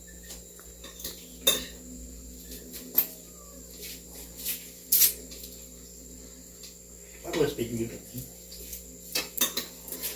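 Spoons clinking and scraping on plates and pots during a meal, a few scattered sharp clinks over a quiet room, with a brief voice about seven seconds in.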